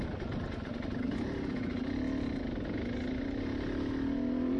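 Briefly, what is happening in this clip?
Motorcycle engine running while riding.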